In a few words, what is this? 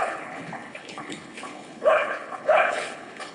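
dog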